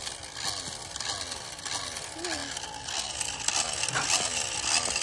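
Battery-powered toy bubble gun running with the trigger held: a continuous gritty whir and rattle of its small motor and plastic gears.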